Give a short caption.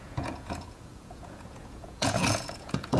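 Wire cutters snipping and working the copper conductors at an outlet box: a few sharp metallic clicks and snips.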